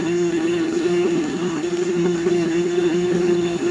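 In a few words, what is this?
electric motor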